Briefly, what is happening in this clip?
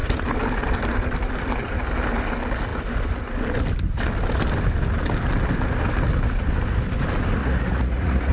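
Wind buffeting the action-camera microphone, with mountain bike tyres rolling over a rutted dirt and gravel track and the bike rattling and knocking over stones on a descent.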